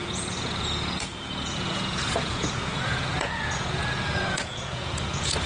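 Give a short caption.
A knife chopping raw chicken on a wooden chopping block.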